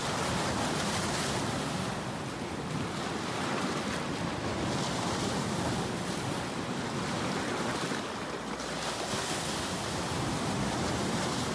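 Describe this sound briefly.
Ocean surf: waves breaking and washing in.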